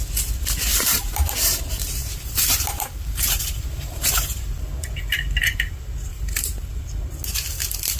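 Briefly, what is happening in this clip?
Small plastic toy clothes hangers clicking and tapping irregularly as they are handled and hooked onto a plastic toy clothes rail, with a few short stretches of denser rustling and clatter.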